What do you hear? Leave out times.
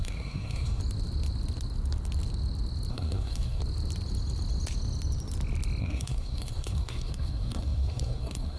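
Campfire burning with scattered crackles and pops over a low rumble.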